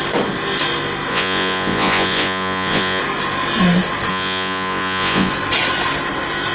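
Steady low hum with a few faint clicks and taps as magnetic letter cards are pulled off and set back on a refrigerator door.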